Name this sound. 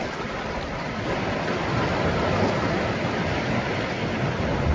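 ocean waves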